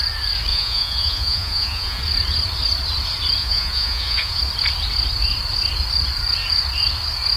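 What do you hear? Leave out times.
Outdoor ambience at the nest microphone: a continuous high-pitched pulsing buzz, typical of insects such as crickets, with short bird chirps scattered throughout and a low wind rumble underneath.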